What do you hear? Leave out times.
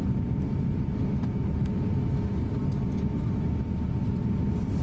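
Cabin noise aboard an Airbus A350-900 taxiing.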